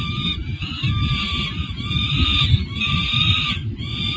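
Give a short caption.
Peregrine falcon chicks begging with repeated, almost unbroken calls while being fed, over a steady low rumble.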